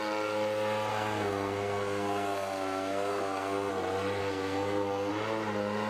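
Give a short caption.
Radio-controlled aerobatic model airplane's engine and propeller running continuously. The pitch wavers up and down as the plane throttles and manoeuvres.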